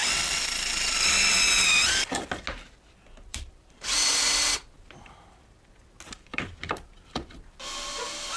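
Power drill boring a pilot hole in plywood for about two seconds, its whine falling as it spins down. This is followed by a Festool drill-driver running in short bursts to drive a screw into the plywood, with a few clicks between runs.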